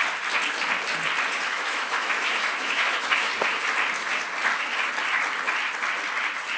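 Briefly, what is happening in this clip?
An audience applauding.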